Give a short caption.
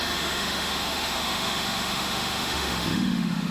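Countax ride-on mower's engine running steadily while being driven.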